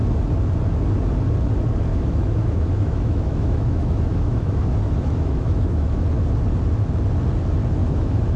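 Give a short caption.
Cockpit sound of a 1948 Ercoupe 415-E in cruise flight: its Continental O-200 four-cylinder engine and propeller droning steadily, deepest in the low end, with no change in power.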